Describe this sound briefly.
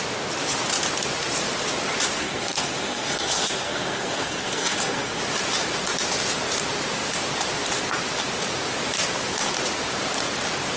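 Tissue-foil origami paper crackling and crinkling as it is folded and creased by hand: scattered, irregular sharp crackles over a near-silent background.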